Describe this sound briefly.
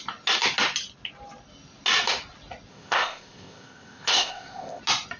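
Metal spoon and fork clinking and scraping against a glass bowl while a fruit and vegetable salad is tossed.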